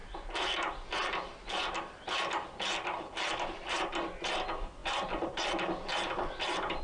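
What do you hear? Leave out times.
Socket ratchet wrench clicking as it is swung back and forth, tightening a leaf spring mounting bolt.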